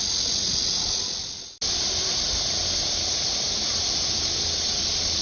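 A steady, high-pitched chorus of summer insects in the trees. It drops out for a moment about one and a half seconds in, then carries on, over a faint low rumble.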